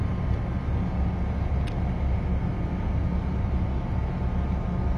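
Wind buffeting the microphone: a steady low rumble, with one short click about two seconds in.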